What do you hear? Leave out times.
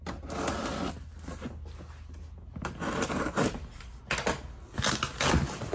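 A taped cardboard shipping box being opened by hand.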